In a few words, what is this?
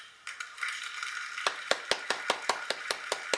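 clapping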